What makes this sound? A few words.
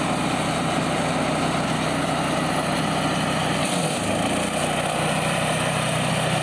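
lawn mower engine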